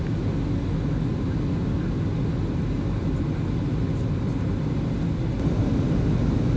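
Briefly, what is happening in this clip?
Steady cabin noise of a Boeing 737-800 in flight, heard inside the cabin at a window seat: the low rumble of its CFM56 engines mixed with airflow over the fuselage.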